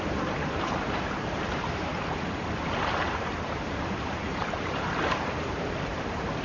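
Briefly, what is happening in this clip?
Steady outdoor river ambience.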